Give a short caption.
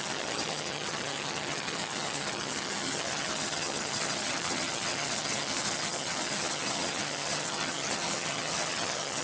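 Stream water rushing and splashing over rocks near a waterfall, an even, unbroken rush of water.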